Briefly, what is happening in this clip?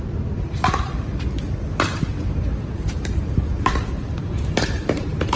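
Pickleball paddles hitting a plastic ball back and forth in a rally.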